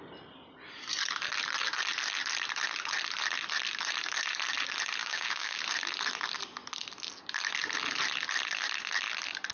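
Aerosol spray-paint can spraying paint onto a plastic car bumper: a long hiss starting about a second in, a short break, then a second shorter burst that stops near the end.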